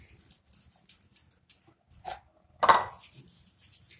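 Light clicks and taps of hands handling dough balls on a wooden rolling board, with one louder knock just before three seconds in.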